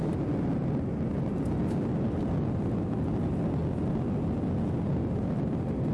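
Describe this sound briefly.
Passenger jet's engines at takeoff thrust, heard inside the cabin: a loud, steady roar as the plane speeds down the runway and climbs away.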